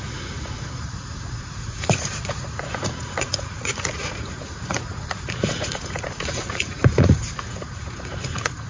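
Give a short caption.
Scattered sharp clicks and snaps from hands handling a plastic electrical connector and its wires while working wire cutters on the harness.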